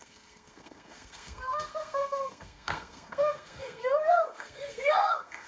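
A child's high-pitched voice making several short sounds without clear words, with a single sharp click about three seconds in.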